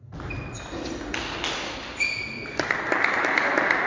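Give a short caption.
Table tennis ball clicking off bats, table and floor in a series of sharp taps, with two short ringing pings.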